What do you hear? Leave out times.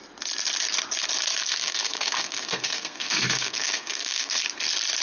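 Clear plastic wrapping of a trading-card pack crinkling and rustling as it is handled and pulled open.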